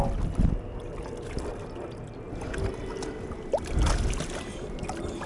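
Steady low rumble of wind and handling noise with a couple of dull thumps, about half a second in and again near four seconds in, while a white bass is handled over a boat deck.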